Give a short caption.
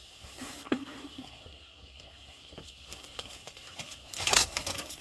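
Farmyard chickens clucking, with wing flaps and scattered sharp knocks, over a steady high-pitched hum.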